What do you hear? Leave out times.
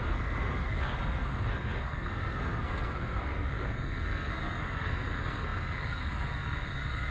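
Motorcycle engine running steadily on the move, with a dense low rumble throughout.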